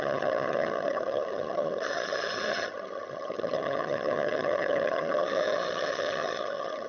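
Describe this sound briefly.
Scuba diver breathing through a regulator underwater.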